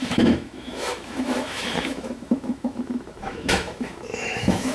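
A plywood speaker cabinet handled and shifted on a table by hand: a sharp knock about half a second in and another near the end, with small scrapes and creaks between.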